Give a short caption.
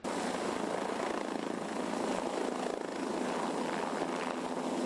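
MQ-8C Fire Scout unmanned helicopter hovering close by: loud, steady rotor and turbine noise.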